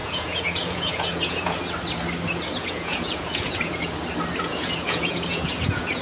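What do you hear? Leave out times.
A flock of White-crested Black Polish chickens chattering with many short, high chirps and clucks, over rustling in wood-shaving litter, with a few sharp taps.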